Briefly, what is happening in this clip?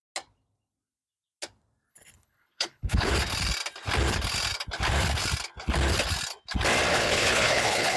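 Homemade twin-cylinder 100cc two-stroke engine, built from two pocket bike engines, on its first start.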